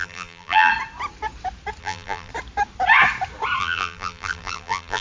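Young dachshund puppies squeaking and whimpering as they are handled: a quick run of short high squeaks, several a second, with two louder squeals about half a second in and about two and a half seconds in.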